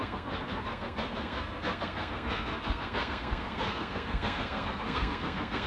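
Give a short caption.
Steam locomotive Bellerophon, an 1874 Haydock Foundry tank engine, working hard with a rapid, even chuffing exhaust that grows louder as it approaches.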